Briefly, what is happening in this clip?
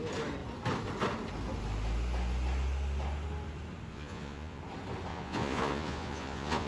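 Trucks driving off a ferry over the steel ramp: engine rumble and tyre noise, with repeated metallic clanks as the wheels cross the ramp plates and joints.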